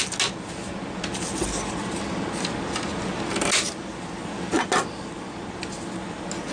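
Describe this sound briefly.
Wire cutters snipping through the wire leads of old electrolytic capacitors at a tube amp's terminal board: several sharp snips, some in quick pairs. The failed caps are being clipped off close to the terminals rather than desoldered.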